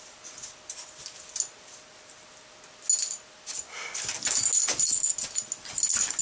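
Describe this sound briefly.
A cairn terrier and ferrets scuffling around a plastic hut on carpet.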